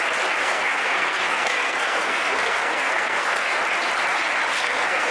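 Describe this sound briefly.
Audience applauding steadily after a live tango number.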